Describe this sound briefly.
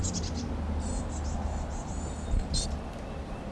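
Small songbirds calling in several short bursts of high-pitched chips and twittering, over a steady low hum.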